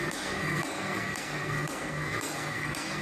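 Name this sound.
hammer on anvil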